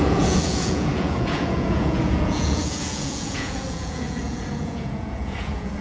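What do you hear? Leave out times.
Paris Métro line 12 MF67 train slowing down: its motor whine falls steadily in pitch and the running noise fades as it slows.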